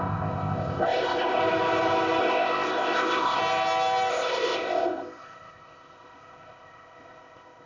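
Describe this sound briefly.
Freight-train diesel locomotive's multi-chime air horn blowing for the grade crossing.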